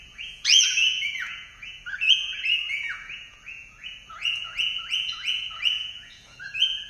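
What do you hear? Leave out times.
Cockatiels singing and chattering.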